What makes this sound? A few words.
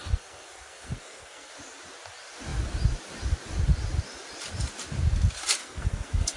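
goat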